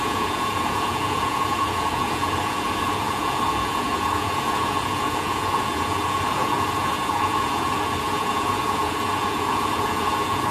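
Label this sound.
washing machine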